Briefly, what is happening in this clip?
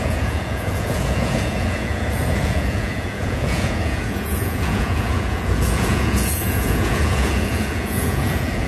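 Florida East Coast Railway intermodal freight train passing close by: a steady rumble of steel wheels on the rails as well cars loaded with stacked containers and trailers roll through, with scattered clicks as the wheels cross rail joints.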